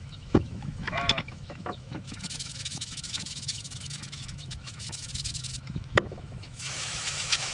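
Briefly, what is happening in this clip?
Water swishing and splashing in a plastic bucket of citric-acid rust-remover solution as a rusty steel control arm is lowered in and stirred with a brush, in two long stretches, with a few sharp knocks of metal against the bucket. A steady low hum runs underneath.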